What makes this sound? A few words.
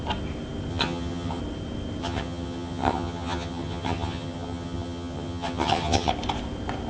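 craft handling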